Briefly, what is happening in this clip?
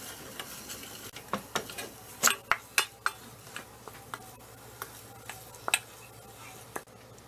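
Wooden spatula stirring and knocking against a metal saucepan as choux pastry dough is cooked into a single ball, with scattered sharp knocks and scraping.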